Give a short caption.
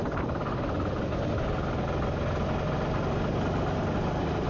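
Go-kart engine running, heard from an onboard camera on the kart.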